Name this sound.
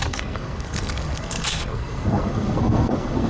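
rumble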